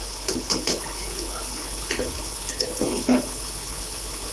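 A metal spoon clinking and scraping against a metal karahi several times as garlic paste is added, over a faint sizzle of chicken and onions frying in it.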